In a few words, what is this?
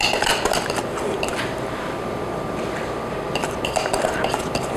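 glass bowl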